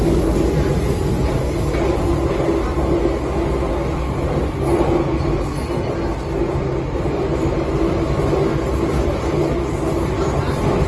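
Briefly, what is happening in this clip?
MF77 Paris Métro train heard from inside the carriage while running along the line: a steady rumble of wheels on the rails, with a steady hum above it.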